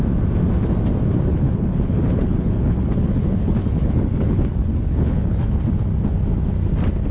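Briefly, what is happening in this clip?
Motorcycle engine running at a steady cruise, with wind buffeting the microphone.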